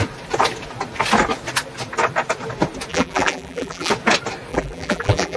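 Light, irregular clicks and taps of shoe-rack panels and their plastic connectors being handled and fitted together, a few a second.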